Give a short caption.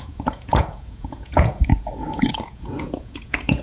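Close-miked gulping and swallowing as water is drunk from a glass of ice water.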